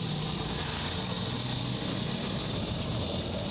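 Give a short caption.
A motor vehicle's engine running steadily, an even low hum with no breaks.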